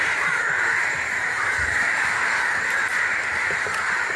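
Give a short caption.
Steady, unbroken high-pitched drone of a forest insect chorus.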